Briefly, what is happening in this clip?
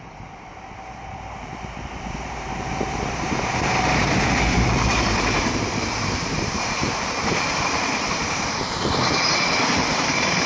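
Class 66 diesel-electric locomotive.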